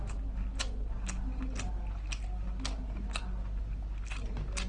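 Close-up chewing of king crab meat: scattered wet mouth clicks and smacks, irregularly spaced, over a steady low hum.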